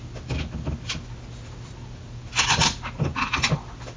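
Workbench handling noise: a few light clicks, then a louder brief clatter of parts and tools about two seconds in, with smaller knocks after it, over a steady low hum.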